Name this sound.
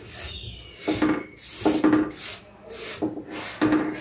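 spatula stirring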